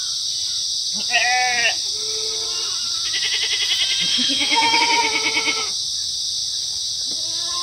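Korean black goats bleating: a short call, a lower one, then a long wavering bleat lasting over two seconds, and another call starting near the end.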